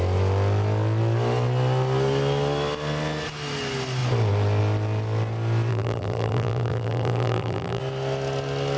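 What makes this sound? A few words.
tuk tuk engine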